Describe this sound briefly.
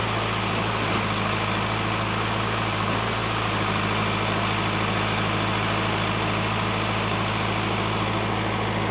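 JCB backhoe loader's diesel engine running steadily while its backhoe arm works.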